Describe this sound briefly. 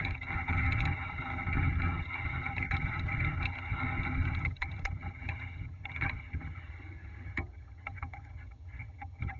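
Outdoor wind rumble on the microphone with scattered clicks and scuffs of handling.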